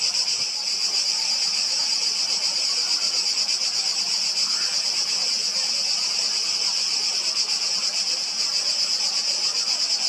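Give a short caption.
Steady, high-pitched shrilling chorus of insects.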